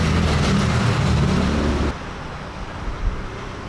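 Street traffic: a motor vehicle's engine rumbling close by over road noise. It cuts off abruptly about two seconds in, leaving quieter steady street background.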